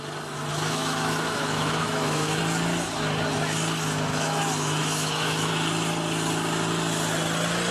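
An off-road 4x4 vehicle's engine running at steady, held revs, its pitch nearly level and edging slightly higher toward the end.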